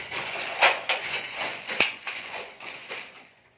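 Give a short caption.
Wooden handloom clattering: rapid clicks and knocks from the loom's frame and shuttle.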